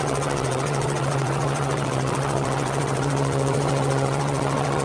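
Robinson helicopter in flight, heard from inside the cabin: a loud, steady low drone of engine and rotors with a fast, even beat running through it.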